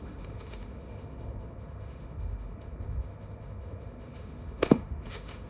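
Handling noise from boxed Zippo lighters in cardboard gift boxes being touched and picked up: faint rustling and scraping, with one sharp click about four and a half seconds in, the loudest sound, and a short rustle after it.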